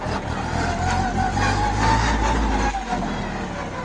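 Kubota A211N compact tractor's three-cylinder diesel engine running hard in third gear, its pitch rising and then falling back. The deep engine note drops away abruptly about three seconds in.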